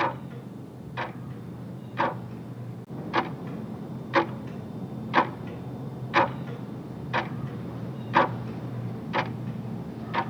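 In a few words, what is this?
clock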